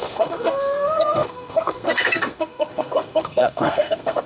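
A flock of chickens clucking in quick short calls, with one drawn-out call about a second in.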